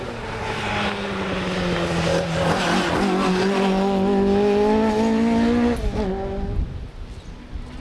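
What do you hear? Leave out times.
Classic Ford Escort rally car's engine at full stage pace: its pitch drops as the car slows for a bend.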